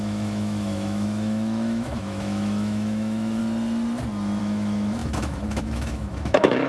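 Ford Escort rally car engine heard from inside the cabin under hard acceleration. Its note climbs and drops sharply at upshifts about two and four seconds in. Near the end the engine note falls and goes uneven, with several sharp knocks and one loud crack.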